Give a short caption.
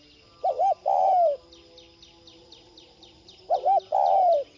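Spotted dove cooing.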